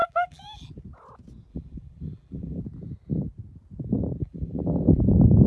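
A domestic cat meows once, a rising cry of about a second. Low scuffing and rumbling noise follows and builds louder near the end.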